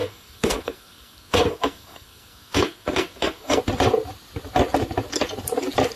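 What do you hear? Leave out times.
Hard plastic clicks and knocks from the bag-compartment cover and body of a 1995 Dirt Devil MVP upright vacuum being handled with the motor off: a dozen or so sharp, irregular knocks with softer rustling between.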